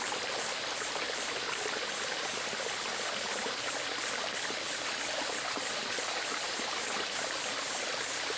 華龍巷, 種瓜坑溪, 南投縣 - stream
Cicada sounds, stream, Headwaters of the river
Zoom H2n MS+XY